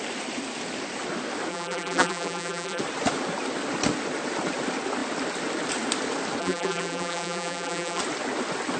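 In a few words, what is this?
stream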